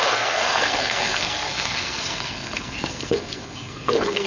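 Water pouring and splashing into a steel bowl full of peeled small onions, then hands swishing the onions around in the water. There is one sharp knock about three seconds in.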